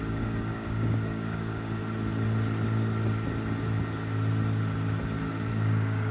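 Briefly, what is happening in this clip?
Outboard motor on a small aluminium boat running steadily at cruising speed.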